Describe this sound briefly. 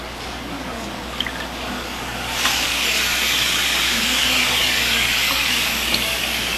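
Liquid streaming and splashing through a straining cloth into a pot as grated cassava is washed and wrung for its starch. It comes in two spells of pouring with a quieter stretch between them.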